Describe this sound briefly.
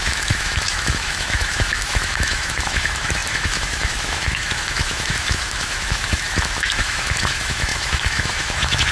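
An egg frying in a pan, heard close up: a steady sizzling hiss with scattered sharp pops and crackles from the bubbling white.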